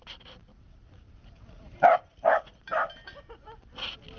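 Young corgi play-barking: three sharp barks in quick succession about two seconds in, with fainter yips near the end.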